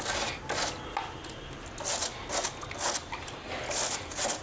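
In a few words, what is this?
brush scrubbing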